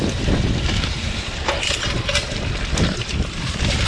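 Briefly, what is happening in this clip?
Mountain bike riding down a muddy downhill trail: a steady rush of wind buffeting the microphone, with scattered clicks, knocks and rattles from the bike over rough ground.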